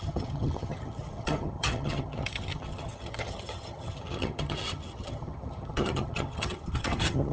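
Rusty sheet-metal stovepipe sections knocking and scraping as one is lifted and slid onto the next, with several sharp clicks scattered through, over a low rumble.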